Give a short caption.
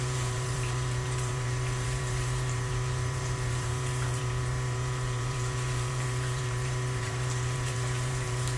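Steady electrical hum: a strong low drone with several fainter higher tones, unchanging throughout, over a faint even hiss of water.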